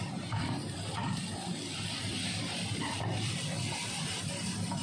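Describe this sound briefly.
Wooden spoon stirring and tossing chicken and sliced vegetables frying in a granite-coated pan: a steady sizzle with several knocks of the spoon against the pan.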